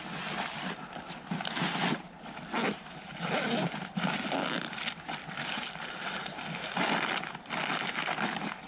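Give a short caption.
Footsteps crunching and rustling through dry leaf litter on the forest floor, an irregular run of crackling steps.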